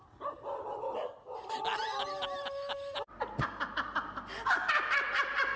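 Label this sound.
dog, laughter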